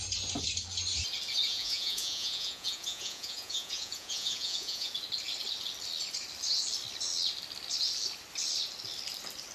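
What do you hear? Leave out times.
Swiftlets twittering: a dense, continuous chatter of high chirps.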